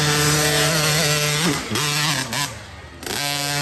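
Small dirt bike engine revving high and steady, its pitch wavering briefly. It cuts out for a moment about three seconds in, then comes back at high revs.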